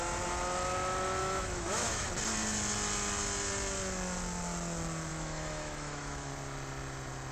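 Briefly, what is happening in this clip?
Onboard sound of an F3 Dallara's Alfa Romeo four-cylinder racing engine at high revs, heard over wind rush.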